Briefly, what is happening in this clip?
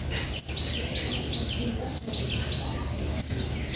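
Outdoor insect and bird ambience.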